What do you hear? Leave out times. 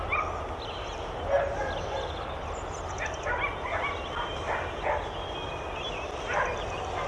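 Many dogs at a boarding kennel barking, a chorus of short overlapping barks over a steady low rumble.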